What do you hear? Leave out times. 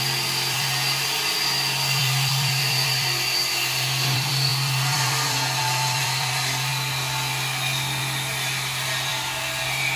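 Power tool running steadily.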